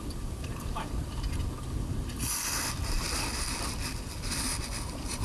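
Wind buffeting the microphone over choppy sea water around a small boat, with a low rumble throughout and a louder rush of hiss about two seconds in.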